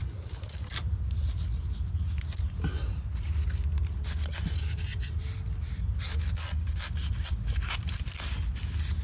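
Dry bamboo leaf litter and thin stalks crackling and rustling as they are pushed through and stepped on, in scattered sharp crackles that come thicker from about halfway, over a steady low rumble.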